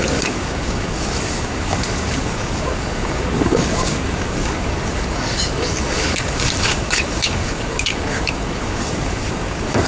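Crickets chirring steadily in the night air, with scattered light clicks of cutlery and dishes at a meal table and one sharper knock about nine and a half seconds in.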